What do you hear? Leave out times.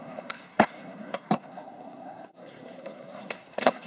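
Skateboard wheels rolling over asphalt and concrete with a steady drone, broken by several sharp clacks as the board hits the ground and the curb.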